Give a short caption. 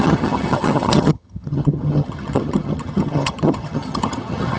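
Wind buffeting the camera's microphone, with handling rustles and scattered clicks.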